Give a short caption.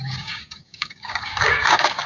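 Plastic bucket of a toy excavator scraping and digging into loose gravel, with pebbles clicking and crunching. There are scattered small clicks.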